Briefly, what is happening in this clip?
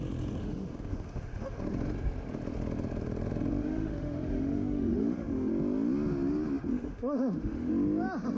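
Dirt bike engine ridden on a trail, its pitch rising and falling as the throttle is worked.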